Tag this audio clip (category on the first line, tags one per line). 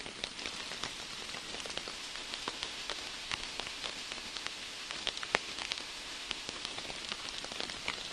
Soundscapes > Nature
natural-soundscape
phenological-recording